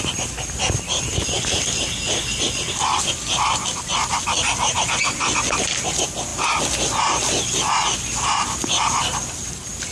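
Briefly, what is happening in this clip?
Domestic ducks calling.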